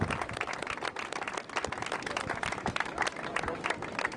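A small crowd applauding: many separate hand claps at an uneven, busy rate rather than a dense roar.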